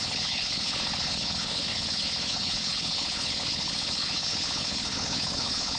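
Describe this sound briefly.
Large circular saw blade ripping a coconut-wood log lengthwise, driven by a belt from a single-cylinder stationary diesel engine running steadily underneath.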